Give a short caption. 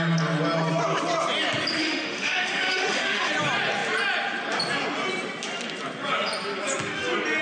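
Basketball bouncing on a hardwood gym floor among many short knocks, with players and spectators talking and calling out, echoing in a large hall.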